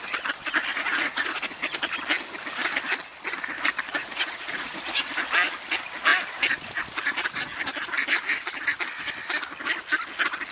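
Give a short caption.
Mallard ducks calling.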